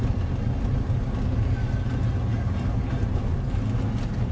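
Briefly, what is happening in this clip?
Steady low rumble of a car driving, heard inside the cabin.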